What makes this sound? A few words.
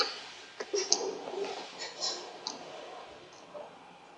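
clicks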